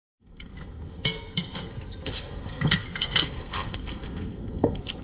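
After a brief silence, cutlery and crockery clink and knock irregularly, as at someone eating a meal at a table.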